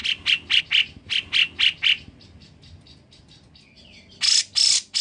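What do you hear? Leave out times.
Grey-cheeked bulbul (cucak jenggot) calling.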